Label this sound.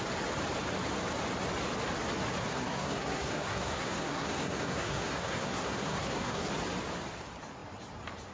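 stream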